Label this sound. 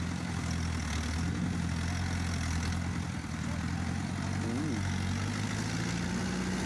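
tractor engine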